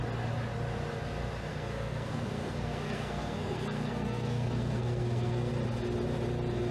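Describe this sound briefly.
A steady low background hum, even throughout, with a few faint steady tones above it and no sharp sounds.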